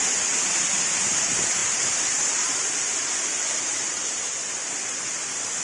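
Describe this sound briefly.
Waterfall.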